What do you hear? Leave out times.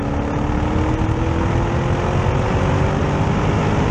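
Porsche Cayenne S's 4.5-litre V8, heard at the exhaust tailpipe while accelerating: muted.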